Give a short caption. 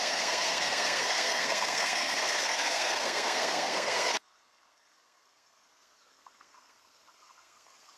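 Train horns sounded by passing trains, with the rumble of each train going by in between.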